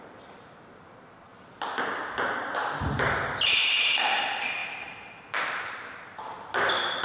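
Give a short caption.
Table tennis rallies: the ball clicking off paddles and the table in quick succession, each hit with a short ringing echo, with brief pauses between points.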